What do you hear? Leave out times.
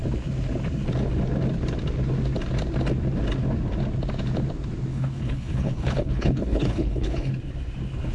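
Mountain bike rolling over a dirt forest trail: a steady rumble of tyres and wind on the microphone, with frequent rattles and clicks from the bike over roots and rough ground.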